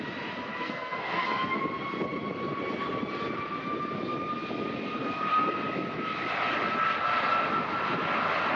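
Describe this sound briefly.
Wide-body jet airliner's engines.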